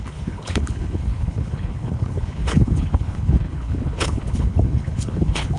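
Water spurting and splashing up through a pool skimmer lid as a French bulldog snaps and laps at it, with several sharp splashes over a low steady rumble.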